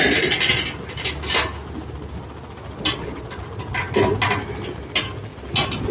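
A long breath out close to a clip-on microphone, a noisy rush fading over about a second as the body folds forward into the bend, followed by a few faint, irregular clicks.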